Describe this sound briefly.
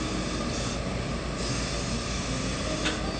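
Steady rushing hiss from a tailor's steam-pressing setup while a hose-fed steam iron presses a wool suit jacket front, with a few brief louder surges of steam.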